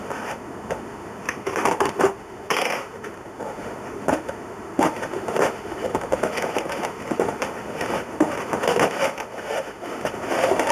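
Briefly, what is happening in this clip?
Cardboard shipping box being handled and opened by hand.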